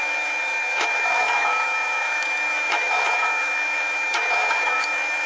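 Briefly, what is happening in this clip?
Bench drill press running steadily with a constant high motor whine while a small drill bit bores the thread holes through wooden buttons. Short clicks and knocks come as the wooden discs are set down and moved on the steel jig.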